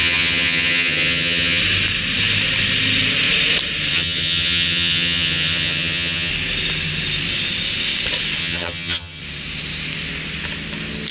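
Class 185 diesel multiple unit running as it pulls away, a steady low engine drone with rail noise that drops away about three-quarters of the way through, with a few sharp clicks.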